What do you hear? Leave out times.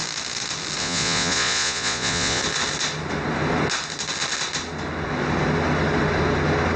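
MIG wire-feed welder laying a continuous bead on thin-walled square steel tubing.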